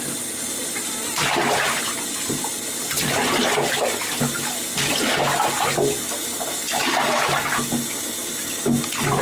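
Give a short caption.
Water running from a hand-held shower head into a bathtub, with irregular splashes as a small child plays in the water.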